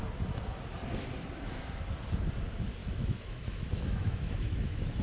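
Wind buffeting the camera's microphone outdoors: an uneven, gusting low rumble with faint street noise beneath.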